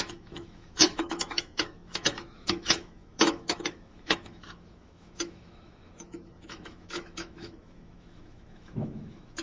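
Irregular sharp metallic clicks and taps of an open-end wrench on a brass nut, loosening the temperature-gauge fitting of an autoclave sterilizer. The clicks come thick and fast in the first half, grow sparser, and there is a brief rub near the end.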